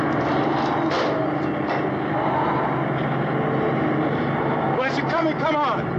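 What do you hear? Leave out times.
Pickup truck engine running steadily.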